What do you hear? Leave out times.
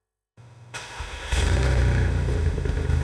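2015 Audi S3's turbocharged 2.0-litre four-cylinder, heard through an AWE Tuning SwitchPath turboback exhaust with a non-resonated downpipe.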